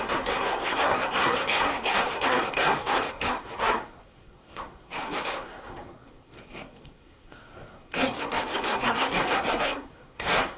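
Small file scraping the cut end of a nickel-silver model railroad rail, deburring Micro Engineering flex track freshly snipped with rail nippers. Quick back-and-forth file strokes for about five seconds, a pause, another couple of seconds of strokes, then a few single strokes near the end.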